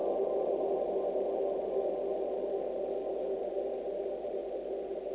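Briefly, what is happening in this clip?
A sustained drone of several held tones from the soundtrack, fading out slowly.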